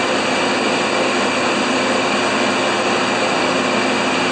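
Fan running steadily: an even rush of moving air with a faint steady hum under it.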